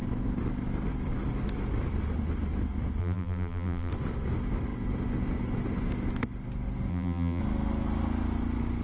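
Honda Varadero XL1000V's V-twin engine running steadily under way, with wind noise from riding. About two-thirds of the way in there is a short click and a brief dip, after which the engine note slowly rises.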